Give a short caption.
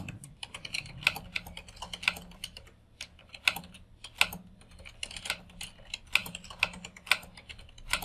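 Typing on a computer keyboard: an irregular run of key clicks as a sentence is typed out.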